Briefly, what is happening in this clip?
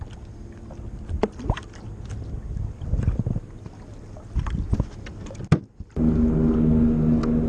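Scattered knocks, clicks and rustles of fishing gear and a cooler being handled on a paddleboard on open water.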